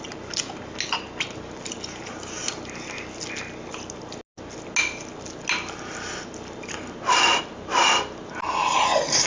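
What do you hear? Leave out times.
A spoon clinking and scraping against a metal pot as kimchi stew is scooped up, with eating and chewing sounds in between.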